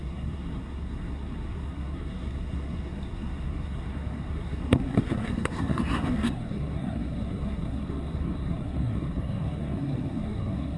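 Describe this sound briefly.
Tour helicopter in flight heard from inside the cabin: a steady engine-and-rotor drone with a low hum.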